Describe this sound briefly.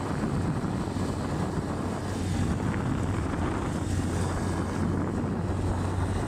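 Small motorcycle engine running steadily while riding, a constant drone.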